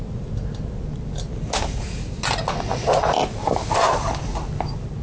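A few faint, scattered clicks and a light scrape from handling a soldering iron as it is lifted off a brass heat-set insert it has just melted into a 3D-printed ABS part.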